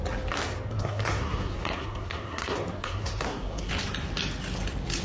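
Bubble-wrap mailer being cut open with a box cutter and peeled back from a cardboard-wrapped package, the plastic crinkling and crackling in irregular sharp clicks.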